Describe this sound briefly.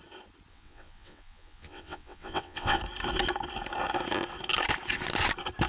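Handling noise on an action camera's housing: rustling and scraping against clothing and harness.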